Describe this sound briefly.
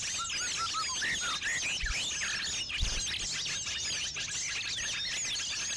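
A dense chorus of many small songbirds chirping and twittering at once: a mixed bird-lure recording of noisy small birds.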